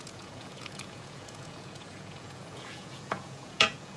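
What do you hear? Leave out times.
Cornstarch and water being stirred by hand in a stainless steel bowl, with faint scraping ticks over a steady low hum.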